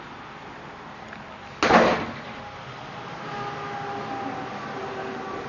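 A single sudden bang about one and a half seconds in, dying away within half a second, over a steady background rumble.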